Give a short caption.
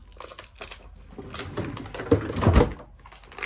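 Close-up household handling sounds: irregular rustling and crinkling with scattered sharp knocks and thunks.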